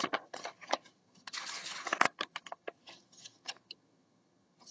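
Pages of a picture book being turned and smoothed flat: a run of paper rustles and crisp snaps, loudest a little over two seconds in, then a short pause and more rustling near the end.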